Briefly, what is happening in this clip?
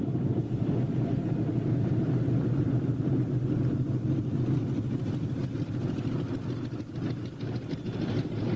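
Propeller aircraft piston engines running at a steady idle.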